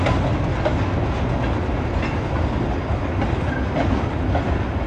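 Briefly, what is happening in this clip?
Freight train cars rolling past steadily, wheels clacking over the rail joints.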